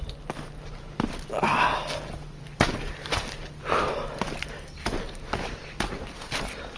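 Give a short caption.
Footsteps of a hiker walking downhill on a dirt trail covered with fallen leaves: a steady run of irregular steps.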